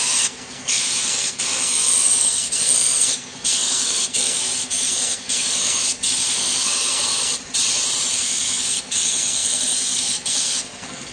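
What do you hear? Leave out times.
Paint spraying onto a motorcycle alloy wheel: a loud, steady hiss of spray, cut by many short pauses as the trigger is let off and pressed again.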